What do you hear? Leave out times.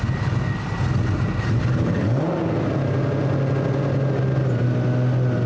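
High-horsepower drag-built Toyota Supra engine running just after start-up.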